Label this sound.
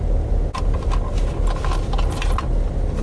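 makeup items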